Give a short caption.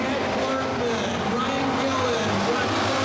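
Several hobby stock race cars' engines running hard around a dirt oval, their pitch rising and falling as they go through the turns.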